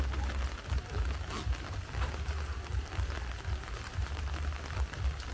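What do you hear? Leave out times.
Crackling rustle of a large banana leaf and dry leaf litter being handled and walked on, with scattered light ticks and crackles over a low, uneven rumble.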